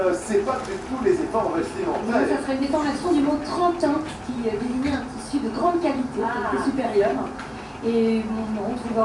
In the kitchen of two old persons. They are eating their lunch. Sometimes there's some long ponderous silences. I made no changes to this recording.